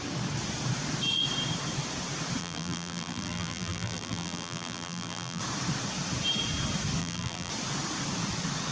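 Steady outdoor background rush, like wind on the microphone, with two brief high chirps, one about a second in and another past the middle.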